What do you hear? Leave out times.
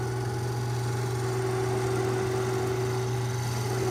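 Craftsman wood lathe's motor running steadily as a parting tool cuts grooves into spinning maple.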